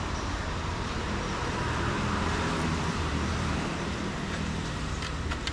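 Street traffic: a steady rumble of motor vehicles with engines running. A few short clicks come near the end.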